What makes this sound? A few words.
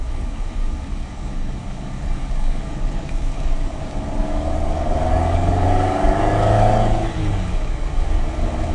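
car engine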